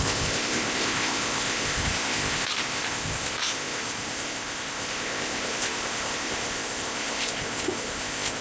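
Steady hiss of heavy rain falling, with two sharp taps about two and a half and three and a half seconds in.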